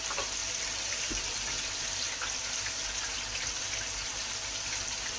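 Hot oil sizzling steadily in a frying pan as fried rolls are lifted out, with a few faint clicks.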